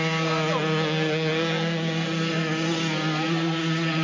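Racing moped's small two-stroke engine held at a steady high pitch at full throttle, with fainter engine notes of other mopeds gliding up and down beneath it.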